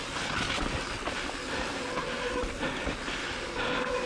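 Mountain bike rolling fast down a dirt trail: tyre rumble on the dirt with a continuous rattle and clatter of the bike over bumps, and a couple of sharper knocks just under a second in.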